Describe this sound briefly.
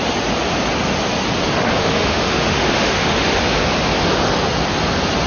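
Steady wash of ocean surf breaking on a beach, mixed with wind blowing across the microphone.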